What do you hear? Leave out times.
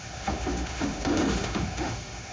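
Silicone spatula stirring and mashing thick corn fufu dough in a stainless steel saucepan, with irregular scrapes, squelches and knocks against the pan's sides and bottom.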